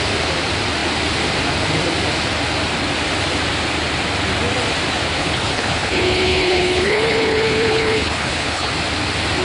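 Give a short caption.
Large indoor fountain: water from a central jet and stepped cascades splashing steadily into its pools.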